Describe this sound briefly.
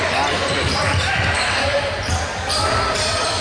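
Basketball dribbled and bouncing on a gym's hardwood floor amid continuous spectator chatter and calls, echoing in a large hall.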